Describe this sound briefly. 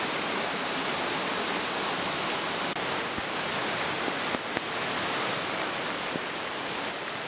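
Muddy floodwater from an overflowing arroyo rushing down a street and surging around parked cars' wheels.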